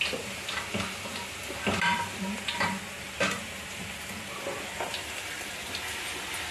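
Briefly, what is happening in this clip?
Puris deep-frying in hot oil: a steady sizzle, with a few light knocks of a utensil against the pan.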